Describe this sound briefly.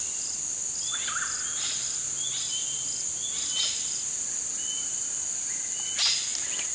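Dusk chorus of insects in subtropical forest.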